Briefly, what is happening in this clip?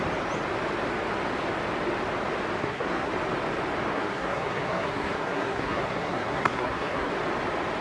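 Fast mountain stream rushing steadily over rocks in whitewater rapids.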